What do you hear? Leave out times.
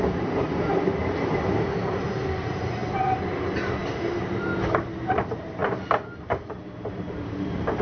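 Kintetsu 6200 series electric train heard from inside the car while running.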